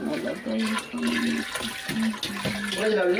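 Water pouring steadily from a rubber hose into a top-loading washing machine tub of soapy water, splashing and running into the pool, with voices in the background.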